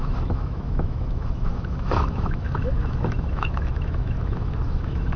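Steady low rumble of wind buffeting the camera microphone, with scattered faint clicks and knocks from a spinning reel being cranked on a lure retrieve.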